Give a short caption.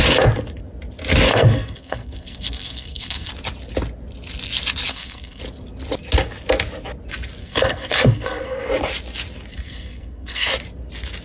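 Kitchen knife chopping garlic, cabbage and perilla leaves on a cutting mat.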